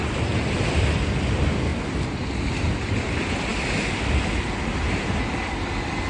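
Sea waves washing against a sea wall, with wind buffeting the microphone as a steady low rumble.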